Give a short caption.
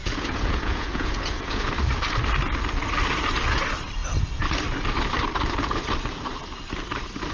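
Propain Tyee mountain bike riding fast down a dirt trail: tyres rolling over dirt and dry leaves and the bike rattling over bumps, in a continuous rushing noise that swells and dips, with wind buffeting the camera microphone.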